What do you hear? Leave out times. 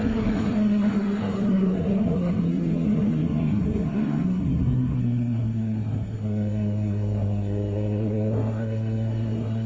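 Honda CB1000R inline-four engine running at low revs.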